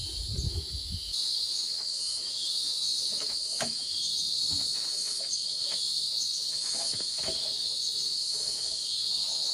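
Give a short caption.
Steady, high-pitched insect chorus with a slight pulsing.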